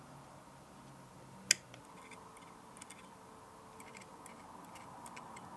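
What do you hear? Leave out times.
Metal tweezers clicking and tapping against a plastic scale-model chassis as tiny metal pedals are fitted.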